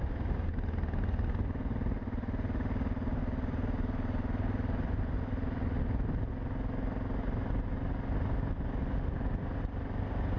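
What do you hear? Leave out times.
BMW F 650 GS single-cylinder engine running steadily under way, with wind and road noise.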